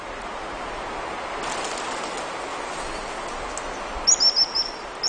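Fast mountain stream rushing over stones, a steady rush of water. Near the end a small bird chirps two short runs of quick high notes.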